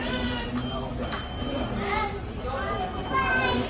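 Restaurant background murmur with a child's high-pitched voice calling out twice, once just after the start and again about three seconds in.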